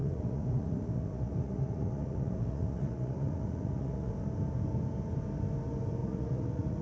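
Z2N electric multiple unit standing still, its on-board equipment running with a steady low rumble and several constant hum tones. Near the end a couple of tones slowly rise in pitch.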